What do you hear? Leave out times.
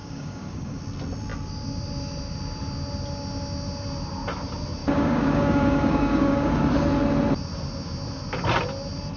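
Diesel engines of a JCB 3DX backhoe loader and a Mahindra tractor running at a dig site, with a steady high insect buzz above them.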